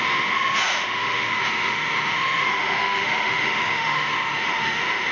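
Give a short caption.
Stage 1 remapped turbocharged Vauxhall Astra revving up under load on a rolling-road dyno.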